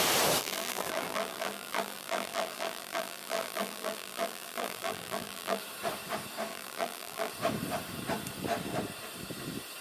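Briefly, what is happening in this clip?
Narrow-gauge train rolling past close by: a loud rush of running noise with a fast clatter of wheels over the rail joints.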